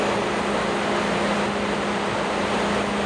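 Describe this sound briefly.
Steady, loud machinery drone with a constant low hum, the continuous noise of port cargo-handling machinery heard from inside a container ship's hold.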